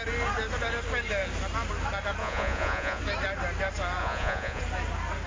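A man speaking over crowd chatter, with a steady low engine rumble underneath.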